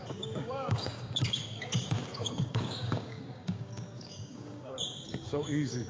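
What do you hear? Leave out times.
A basketball being dribbled and bouncing on a hardwood gym floor during play, with sneakers squeaking and players' voices calling out.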